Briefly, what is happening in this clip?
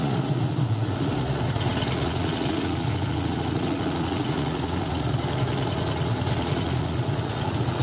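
Detroit Diesel 8V71 two-stroke V8 diesel running on a test stand.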